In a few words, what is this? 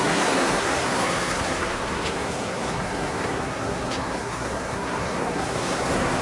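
ocean waves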